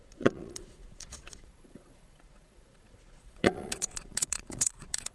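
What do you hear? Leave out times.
Metal clunks and clicks as a torque converter is pushed and twisted into an automatic gearbox's bell housing.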